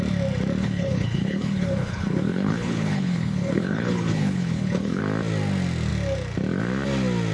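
A small motorbike engine running rough at first, then revved up and down over and over, about one rev every second and a half, stopping abruptly at the end.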